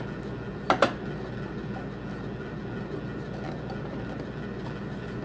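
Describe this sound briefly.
Hand-threading a pressure gauge into a brass well-tank tee: a few sharp metallic clicks and taps.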